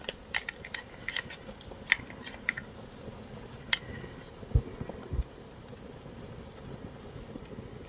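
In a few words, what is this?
plastic box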